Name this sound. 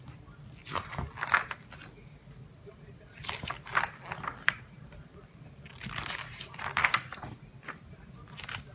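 book pages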